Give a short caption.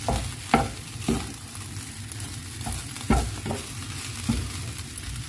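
Fried rice sizzling in a pan while a spatula stirs it, with frequent scrapes and taps against the pan.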